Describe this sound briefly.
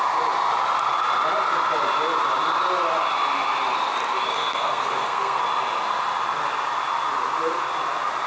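Model train running on the layout's track.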